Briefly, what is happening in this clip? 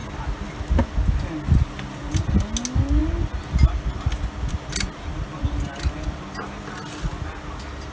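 Scattered light clicks and metallic clinks of a cockatiel clambering over a wire rack and pushing into laundry hung on a pinch hanger.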